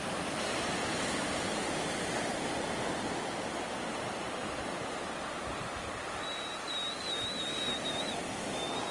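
Ocean surf: small waves breaking and whitewater rushing onto the shore in a steady, even wash. Past the middle a thin, high wavering whistle sounds for about two seconds, then once more briefly near the end.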